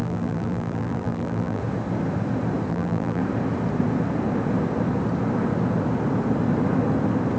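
Steady low rumble of ship engines from the container ship and its tug at work.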